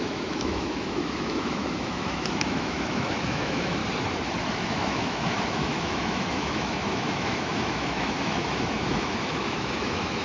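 Muddy flash-flood water rushing down a small creek after heavy rain: a steady, even rushing. A couple of faint clicks about half a second and two seconds in.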